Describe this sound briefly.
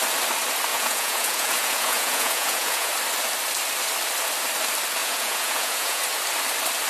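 Heavy rain falling steadily, an even hiss of countless drops with no thunder.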